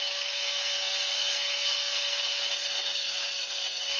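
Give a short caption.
Angle grinder with a diamond-coated cutting disc running steadily, a whine over a rushing hiss, as it cuts shallow grooves into a tile.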